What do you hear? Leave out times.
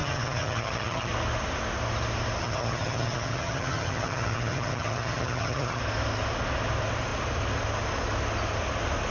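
Railway locomotive running as it moves away along the station tracks: a steady low hum.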